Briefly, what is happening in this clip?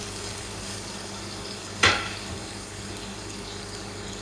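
Metal clanks of kitchen tongs and a cast-iron stovetop griddle: a sharp clack as the tongs are set down on the griddle.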